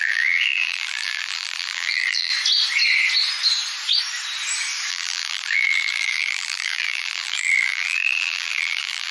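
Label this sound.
bird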